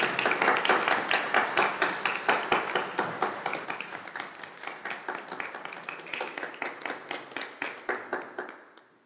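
Audience applause, dense at first and thinning to scattered claps, dying away about eight and a half seconds in.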